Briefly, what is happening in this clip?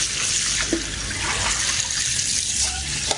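Tap water running steadily into a steel bowl of okra, splashing as the pods are rubbed and rinsed by hand, with a few faint knocks against the bowl.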